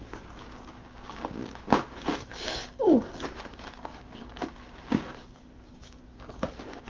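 Packing paper crinkling and rustling in scattered bursts as it is worked out from inside a boot, stuck and hard to pull free. A short falling tone about three seconds in.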